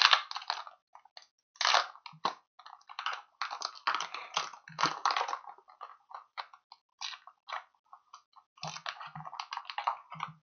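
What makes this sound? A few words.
wrapper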